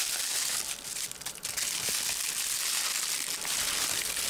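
Plastic bubble wrap crinkling and crackling in the hands as it is peeled off a small bottle, a steady stream of small crackles.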